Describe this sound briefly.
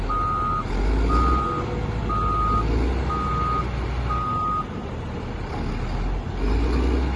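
2009 Cat 140M motor grader's diesel engine running.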